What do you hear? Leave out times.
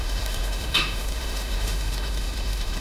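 Chicken curry simmering on low heat in a pan: a faint, even hiss with a fine crackle.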